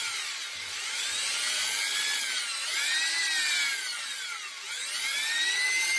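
Cordless drill running with a small motor armature clamped in its chuck, its motor whine rising and falling in speed a few times. Very fine sandpaper hisses against the spinning copper commutator, polishing it smooth so the brushes will not wear quickly.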